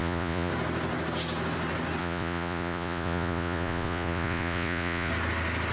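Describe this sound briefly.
Diesel engine of a concrete mixer with lift, running steadily under load.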